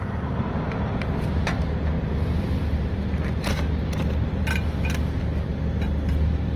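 Scattered sharp clicks and light metal taps as sheet-metal step flashing and tin snips are handled, over a steady low rumble.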